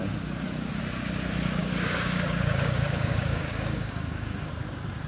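A motor vehicle passing by, its engine hum and road noise swelling to a peak about halfway through and then fading.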